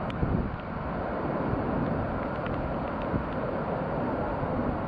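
Steady, loud rush of water from a waterfall and stream, with a few faint clicks.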